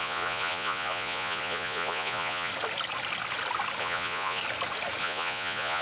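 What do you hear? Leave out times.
Shallow stream running steadily over rocks, a constant rush of water.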